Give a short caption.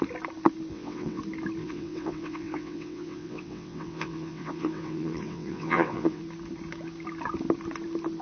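Muffled underwater sound picked up by a camera under the surface.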